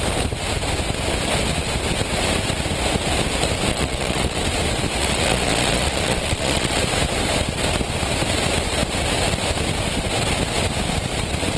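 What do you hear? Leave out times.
Steady road noise from a City-EL single-seat electric three-wheeler driving at speed on a wet road: wind rushing over the microphone together with tyre noise, with no engine sound.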